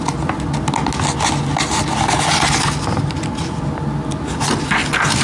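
Paper pages of a picture book being handled and turned: crinkling rustles with sharp little clicks, in two spells, about a second in and again near the end.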